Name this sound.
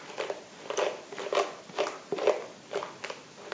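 hairbrush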